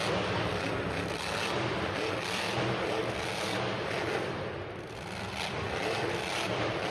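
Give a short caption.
Grave Digger monster trucks' supercharged V8 engines revving hard on an arena dirt floor.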